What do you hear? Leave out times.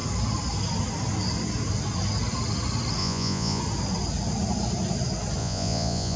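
Insects chirping in quick repeated high pulses over a low steady rumble.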